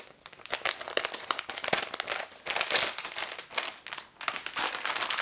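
Crinkling and crackling of a sealed clear plastic bag being cut open with scissors and pulled apart to get the contents out, with many quick irregular clicks.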